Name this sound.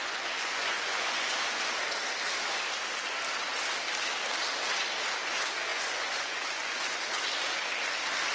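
applause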